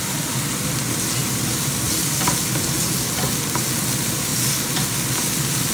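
Diced garlic and onion sizzling steadily in hot oil in a nonstick frying pan, with a wooden spatula stirring and scraping them around the pan, with a few faint clicks from the spatula.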